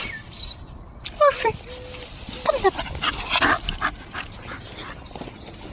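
A dog whimpering, with two short falling whines about one and two and a half seconds in, over brushing noise from the long grass it is pushing through.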